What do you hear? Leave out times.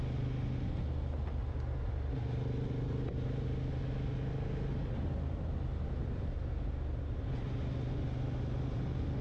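Honda CB750 Hornet's parallel-twin engine running as the motorcycle rides along.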